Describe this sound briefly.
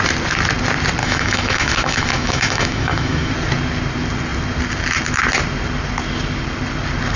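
Paper being handled: light crinkling and small clicks as fingers work a handmade paper sticker book.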